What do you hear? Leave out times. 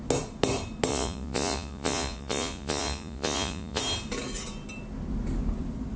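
Hand hammer striking a steel bar on an anvil.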